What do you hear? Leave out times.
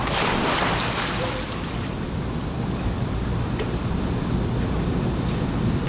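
Wind buffeting the microphone over a steady rumble, with pool water splashing and lapping.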